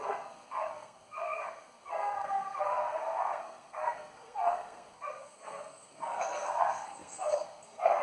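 Hunting dogs baying: a run of drawn-out, pitched barks, a little more than one a second, some calls held for nearly a second.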